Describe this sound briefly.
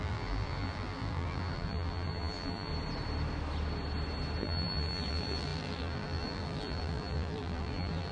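Irish Rail class 071 diesel locomotive's EMD V12 two-stroke engine running as it approaches slowly hauling a train of flat wagons.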